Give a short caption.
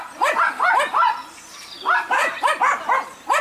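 A dog barking hard in quick runs of four to six barks, with short pauses between the runs.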